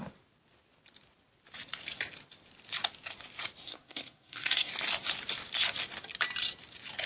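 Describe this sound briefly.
The thin aluminium foil wrapper of a Kinder Surprise chocolate egg crinkling and tearing as it is peeled off by hand. It comes in several bouts of crackling.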